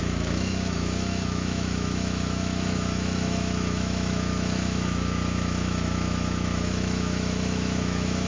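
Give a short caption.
Small gasoline engine of a Gravely 22-ton log splitter running at a steady speed.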